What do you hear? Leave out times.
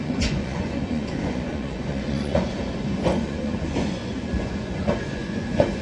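Passenger train coaches rolling past along a platform on arrival: a continuous rumble with the wheels clicking over rail joints.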